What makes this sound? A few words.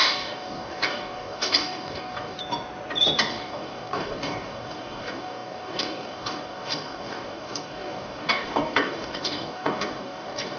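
caliper bracket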